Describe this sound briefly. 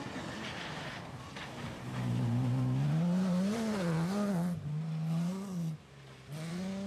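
Rally cars driving flat out on a gravel stage, two passes one after another: the engine revs rise and fall sharply through gear changes and lifts.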